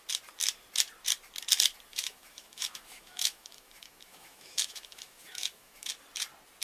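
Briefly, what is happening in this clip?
A 4x4 Rubik's cube being turned by hand, its plastic layers clicking and clacking in quick, irregular runs of turns.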